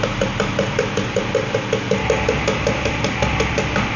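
Rapid, even tapping, about five knocks a second, as a plastic container of chives is shaken to sprinkle them over a pizza.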